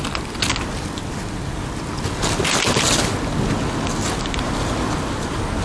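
Dry fallen leaves rustling and crackling as a hedgehog and badgers forage among them, in short scuffles with a longer, louder rustle about three seconds in.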